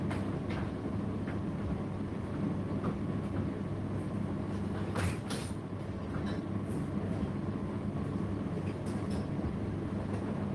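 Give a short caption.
Indesit IDC8T3 8 kg condenser tumble dryer running mid-cycle.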